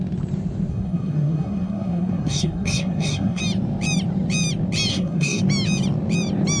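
Racing kart engines running steadily as the pack of karts passes. From about two and a half seconds in, a bird calls over them in a quick series of sharp, arching notes, two or three a second, about a dozen in all.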